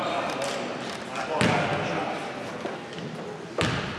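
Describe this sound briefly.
Basketball bounced on a hardwood gym floor by the shooter at the free-throw line.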